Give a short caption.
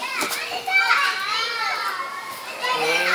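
Children's voices, playing and chattering, mixed with continuous talking.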